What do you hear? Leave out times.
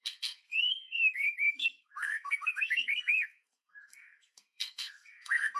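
White-rumped shama (murai batu) singing: a loud run of short, varied phrases of whistles, quick trills and sharp chattering notes, broken by brief pauses.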